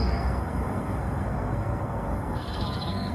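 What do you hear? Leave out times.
Small birds chirping, a few short high calls scattered over a steady low background hum of outdoor noise.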